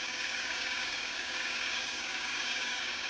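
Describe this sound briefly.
Steady mechanical whir and hiss of a film projector running, with a few faint steady tones in it and no change throughout.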